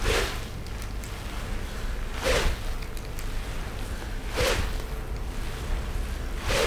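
Jetstick swing-speed training stick swung hard through half-backswing reps: four short whooshes about two seconds apart. Each whoosh marks the fastest point of the swing, out in front of the golfer.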